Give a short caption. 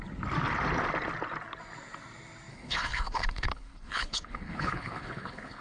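Underwater camera audio.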